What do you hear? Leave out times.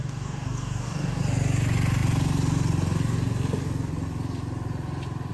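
A motor vehicle's engine passing nearby.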